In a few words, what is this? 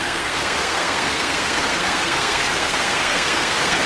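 rain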